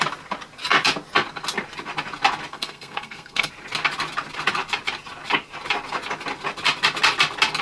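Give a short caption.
Hands handling a plastic Dyson wall dock and its screws against drywall.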